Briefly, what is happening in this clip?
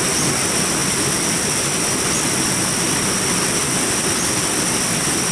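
Steady chorus of field insects, a constant high-pitched buzzing at two pitches.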